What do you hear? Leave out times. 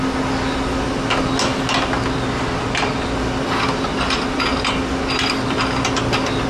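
Metal tools and hardware being handled: scattered clinks and clanks, some ringing briefly.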